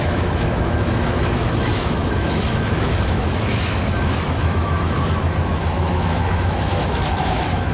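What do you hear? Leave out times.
Loaded coal cars of a freight train rolling past: a steady low rumble of steel wheels on rail, with irregular clicks as the wheels pass over rail joints.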